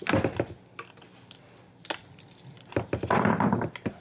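Taped bundles of PVC-pipe rails being cut open and handled: rustling of tape and wrapping with knocks and clicks of the plastic rails, in two bursts, the louder about three seconds in.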